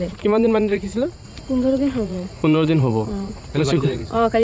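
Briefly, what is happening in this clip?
A person speaking in short phrases, over a steady high chirring of crickets.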